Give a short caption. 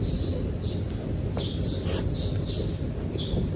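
Small birds chirping.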